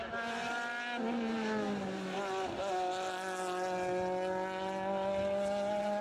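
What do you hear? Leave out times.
Race car engine driving hard up a hill-climb course.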